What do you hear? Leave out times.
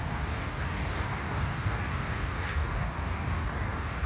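Road traffic noise: a steady low rumble, with vehicles passing and swelling a few times.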